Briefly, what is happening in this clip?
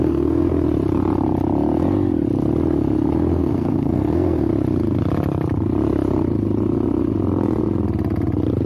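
Honda CRF trail motorcycle's single-cylinder four-stroke engine running as it is ridden along a dirt trail, its pitch rising and falling with the throttle.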